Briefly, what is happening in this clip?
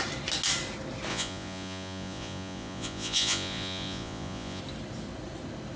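A few light clicks and knocks from a small glass tumbler being picked up and handled.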